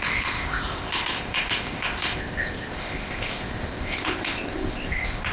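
Small plastic buttons clicking, about a dozen irregular presses, as the mini projector's on-screen menu is stepped through, over a steady low hum.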